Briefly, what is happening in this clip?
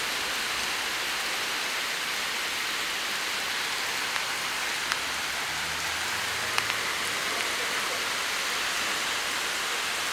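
Heavy rain falling steadily onto a flooded street, a dense even hiss.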